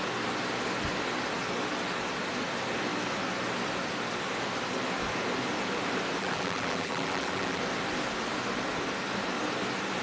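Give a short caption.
A steady, even rushing hiss of background noise, unchanging in level, with a couple of faint low thumps.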